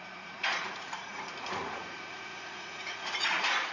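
Rear-loader garbage truck's compactor working: a steady low hum, with bursts of crunching and creaking as the packer blade squashes the trash into the hopper, a sharp one about half a second in and a longer, louder one near the end.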